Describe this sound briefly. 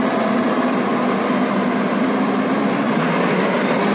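Motor grader's diesel engine running steadily under load while levelling the road base.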